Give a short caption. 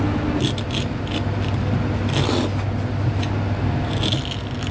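Kitchen knife scraping and tapping on a cutting board while raw stingray wing is skinned and sliced, giving scattered sharp clicks and knocks. Under it runs a steady low hum.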